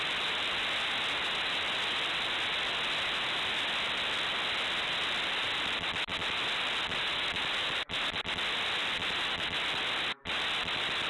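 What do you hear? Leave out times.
Loud, steady hiss of static from a faulty, overloaded recording.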